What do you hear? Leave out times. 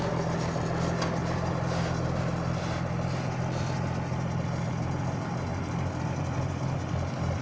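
Engine of a loaded M35A2 6x6 army truck running steadily at low speed as the truck crawls along a stony track.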